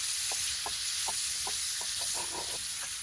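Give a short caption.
Ground beef sizzling in a cast iron skillet over a wood fire.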